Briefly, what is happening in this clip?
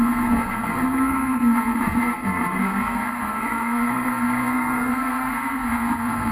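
Rallycross car's engine at full race pace, heard from inside the cabin. It revs up and down through the corners, with brief dips in revs as gears are changed a few times.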